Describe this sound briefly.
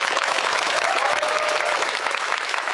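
Audience applauding, with a few voices calling out over the clapping.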